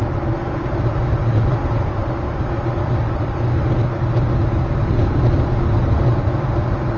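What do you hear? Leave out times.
Steady low rumble with a fainter hiss over it, unchanging throughout, with no distinct events.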